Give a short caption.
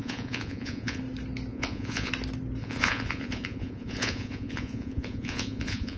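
Small folded wrapping-paper packet being picked at and unfolded by hand: irregular light crinkles and ticks of paper, over a steady low hum.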